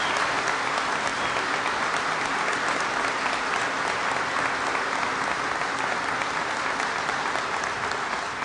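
Large audience applauding: steady, dense clapping that begins to fade near the end.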